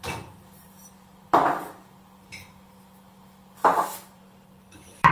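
Dishwasher wire racks and dishes clanking: four separate sharp clanks a second or two apart, each ringing briefly, over a faint steady hum. A low pulsing drone starts just before the end.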